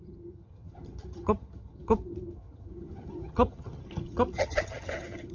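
Pigeons cooing, low notes repeating about once a second, with five sharp, loud, falling chirps from another bird over them.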